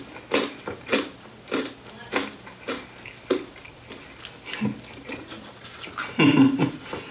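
A person chewing food close to the microphone, with wet mouth smacks about every half second, and a brief voiced sound about six and a half seconds in.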